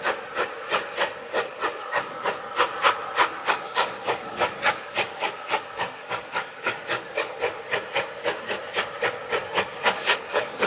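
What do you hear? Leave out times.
Rebuilt Bulleid Pacific steam locomotive pulling away under load.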